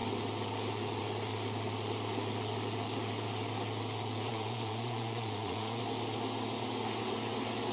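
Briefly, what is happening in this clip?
Slick 540 aerobatic aircraft's six-cylinder Lycoming engine and propeller running steadily during a taxi run, heard from the cockpit.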